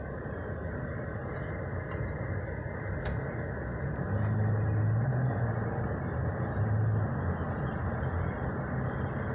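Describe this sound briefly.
Steady road and engine noise heard from inside a moving car.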